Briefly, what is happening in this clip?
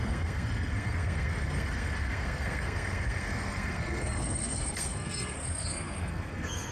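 Steady road traffic on a multi-lane road beside a tram line.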